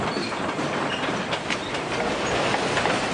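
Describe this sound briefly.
Freight train cars rolling past, steel wheels clacking over rail joints in a continuous rumble.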